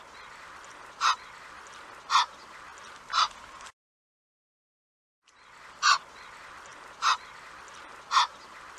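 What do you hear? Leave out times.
Egyptian goose calling.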